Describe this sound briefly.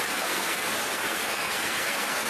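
Steady, even rushing noise like running water from a stream, unchanging throughout.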